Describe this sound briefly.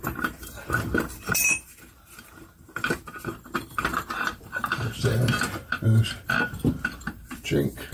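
Metal parts of a Land Rover Series transfer box clinking and knocking as the front output housing and its spring-loaded selector rod are worked off the casing by hand.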